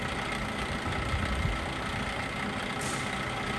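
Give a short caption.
LeBlond 3220-34 heavy-duty engine lathe running with its spindle and large faceplate turning: a steady machine hum with two high whine tones.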